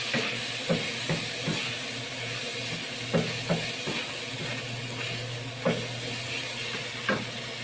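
Sliced chilies, garlic and ginger sizzling in oil in a non-stick frying pan while a wooden spatula stirs them, with a scatter of sharp knocks as the spatula strikes the pan.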